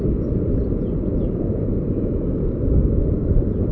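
Steady low rumble of wind buffeting the microphone, with faint high bird chirps in the first second and a half and one sharp click near the end.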